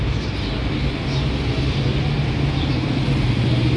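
City street traffic: a steady low hum of car engines on the road alongside.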